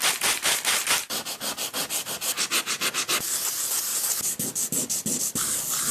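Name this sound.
hand sanding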